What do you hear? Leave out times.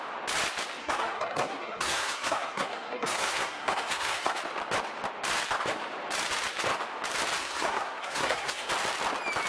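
Fireworks going off: a couple of separate bangs.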